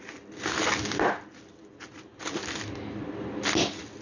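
Rustling of a present being unwrapped, with two sharp clacks, one about a second in and one near the end.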